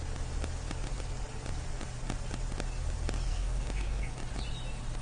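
Steady low electrical hum with irregular crackling clicks: static and crackle from a malfunctioning computer's audio.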